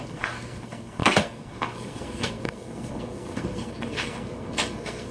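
A few short light knocks and clicks, the loudest about a second in, as paper plates of wet cat food are set down on a tile floor and cats begin eating from them.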